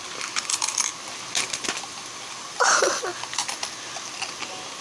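Crunching of Whoppers malted milk balls and Takis being chewed: a scatter of small sharp cracks, one louder crack about one and a half seconds in. A brief voiced sound, like a short hum, comes about three seconds in.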